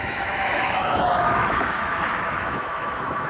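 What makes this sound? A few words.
engine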